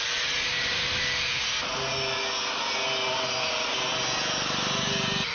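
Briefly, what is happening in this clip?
Electric angle grinder running and grinding the steel of a twisted-rebar dagger, its motor whine wavering in pitch as the disc bites under load.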